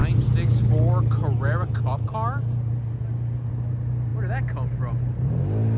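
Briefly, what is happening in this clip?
Sports car engines driving slowly past.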